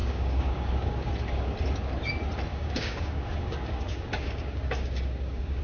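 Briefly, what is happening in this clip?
TU2 narrow-gauge diesel locomotive pulling away with a passenger train, its engine running under load and growing loudest as it passes close by. After it passes, the engine sound eases off and the coaches roll by with their wheels clicking over the rails.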